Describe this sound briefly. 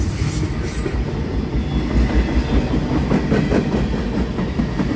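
Freight cars rolling past close by: steel wheels rumbling on the rails and clacking over the rail joints in a steady run.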